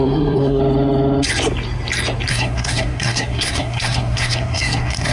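Domestic cat chewing close to the microphone: irregular sharp mouth clicks, several a second, starting about one and a half seconds in. Before that, a low, steady drawn-out tone.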